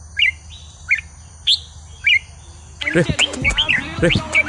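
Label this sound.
bulbul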